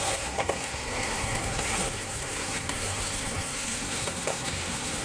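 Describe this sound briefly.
Vegetable fried rice sizzling in a hot nonstick pan while being stirred and tossed with a wooden spatula.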